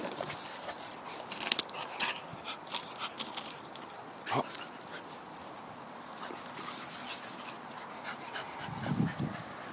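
Dogs sniffing and moving about in long grass, with scattered small knocks and rustles and a short low thump near the end.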